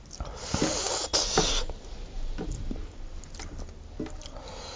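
Fingers mixing and squeezing rice with dal on a steel plate: a wet, hissy squishing, loudest between about one and two seconds in, with scattered soft clicks.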